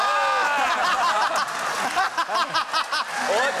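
Excited voices exclaiming and laughing in reaction to the play, with drawn-out, high-pitched vocal sounds rather than words.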